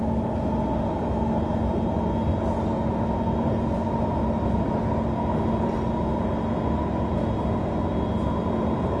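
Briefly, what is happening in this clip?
Inside a Kawasaki C151 metro train running at speed: steady traction-motor whine over wheel-on-rail rumble.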